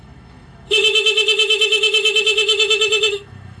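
Scooter's electric disc horn sounding through a stutter (intermittent) relay module: one blast of about two and a half seconds, starting about a second in, chopped into rapid even pulses, about eight a second. The stuttering beep is the module's intended effect, showing that it is wired correctly.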